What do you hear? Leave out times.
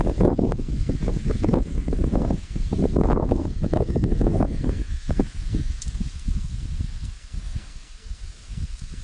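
Wind buffeting the microphone in loud gusts, with a fishing reel being wound as a carp is played on a bent rod.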